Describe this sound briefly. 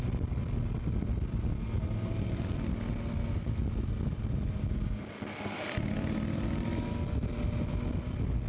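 Yamaha MT-09 SP's three-cylinder engine at the rider's seat, pulling hard with rising pitch.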